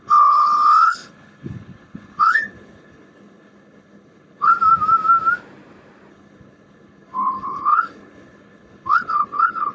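Whistling in five separate bursts of a single clean pitch: two long notes sliding upward, a quick rising chirp, a wavering held note, and near the end a run of about five short rise-and-fall notes.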